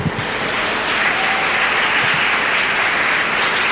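Audience applauding in an ice rink at the end of a figure skating program, swelling over the first second and then holding steady.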